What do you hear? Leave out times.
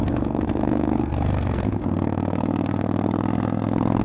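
Harley-Davidson Forty-Eight's air-cooled V-twin, breathing through a Vance & Hines exhaust, running at a steady loud level. Its engine speed steps up and down to new steady pitches about half a dozen times.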